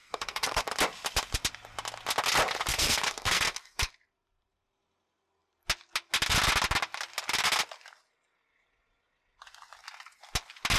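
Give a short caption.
Small paper firecrackers set off by a car tyre rolling over them, going off in rapid strings of bangs and crackles.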